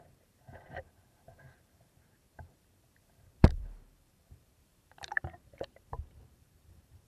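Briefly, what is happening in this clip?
Water splashing and sloshing around a camera as it is moved through the water and lifted out, in several short bursts.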